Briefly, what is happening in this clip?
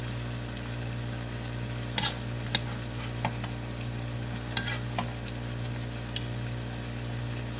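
Plastic spatula scraping and tapping against a nonstick wok and a plate as cooked yardlong beans and pork are scooped out, in scattered irregular strokes over a steady low hum.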